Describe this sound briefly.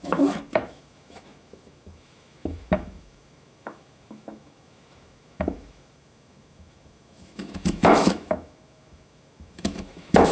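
Chef's knife slicing whole raw sweet potatoes into thick rounds on a wooden cutting board: about ten separate cuts, each ending in a sharp knock of the blade on the board.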